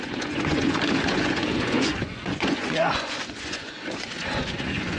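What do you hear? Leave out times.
Orbea Occam mountain bike descending a rocky, leaf-strewn singletrack: a steady rush of tyre roll with frequent knocks and rattles as the wheels and chain hit rock.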